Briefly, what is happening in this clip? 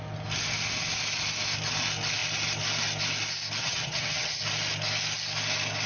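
Truck-mounted borewell drilling rig running: a loud, steady hiss of compressed air over a low engine drone, cutting out briefly several times.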